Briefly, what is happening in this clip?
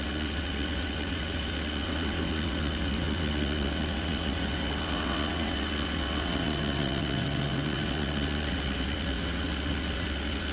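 Fadal CNC vertical mill running steadily.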